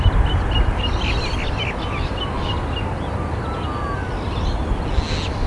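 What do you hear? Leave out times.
Small birds chirping and trilling on and off, with short runs of rapid repeated notes, over a steady low rumble.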